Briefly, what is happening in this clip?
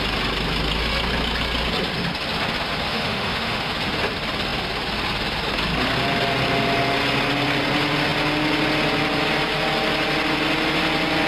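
Mitsubishi Colt dump truck's engine running under load while the hydraulic hoist raises the tipper bed.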